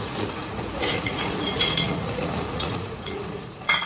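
Metal perforated ladle clinking and scraping against an aluminium cooking pot as a thick tomato and coconut curry is stirred, a few scattered clinks.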